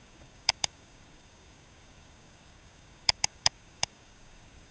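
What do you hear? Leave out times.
Computer mouse clicking: about twenty sharp clicks at irregular intervals, many in quick pairs, over a faint steady hiss.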